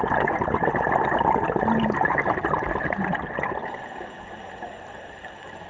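Scuba diver exhaling through a regulator underwater: a burst of rushing, crackling bubbles for about four seconds, then dying down.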